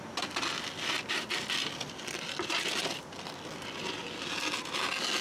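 Wooden bread peel scraping and knocking against the clay floor and mouth of a cob oven as loaves are shifted around. The sound comes as irregular scrapes, rustles and small clicks in two busy spells.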